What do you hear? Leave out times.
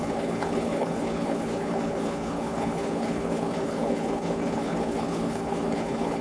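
Steady electrical hum made of several evenly spaced tones, with a few faint clicks.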